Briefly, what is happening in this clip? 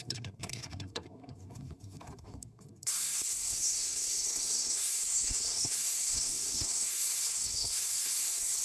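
Electric angle grinder with a cutting disc cutting into a seized rear axle beam mounting nut and bolt through a car's steel floor pan. It runs in several loud bouts.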